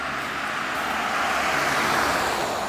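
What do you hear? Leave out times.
A car driving past on the road.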